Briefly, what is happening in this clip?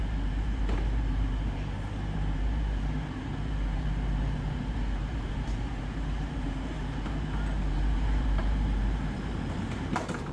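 Diesel engines of an EMR Intercity train idling at the platform: a steady low rumble and hum.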